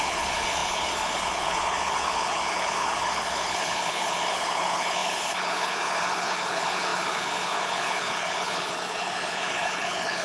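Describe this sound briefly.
Handheld heat gun blowing air on a low heat setting (about 80 degrees) to shrink heat-shrink tubing: a few handling clicks.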